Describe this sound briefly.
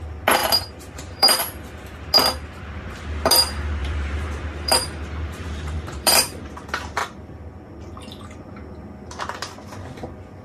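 Ice cubes dropped one at a time into a glass mason jar.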